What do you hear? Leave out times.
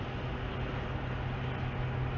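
Diesel locomotive of a maintenance-of-way train running with a steady low drone as it gets ready to shove back and couple on a short uphill grade.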